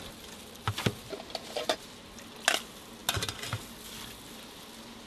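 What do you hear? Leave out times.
Wire-mesh noodle strainer knocking and clanking against a metal pot rim and brass bowls as cooked thin noodles are drained and tipped out: a handful of sharp, irregular knocks over a steady low hum.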